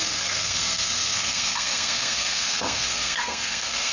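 Chicken pieces tipped from a stainless steel bowl into a very hot skillet of broccoli and onions, sizzling steadily in the oil. Near the end the metal bowl clinks against the pan twice, and the second clink rings briefly.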